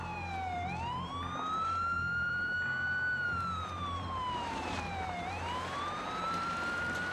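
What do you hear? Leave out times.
Emergency vehicle siren in a slow wail. The pitch falls gradually.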